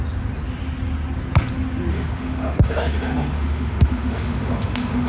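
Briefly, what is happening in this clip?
A volleyball being struck by hands and forearms in a rally.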